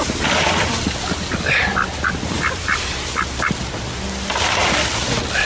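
Loose straw rustling as it is pulled and packed around the base of a chicken coop, with a run of about eight short poultry calls in the middle.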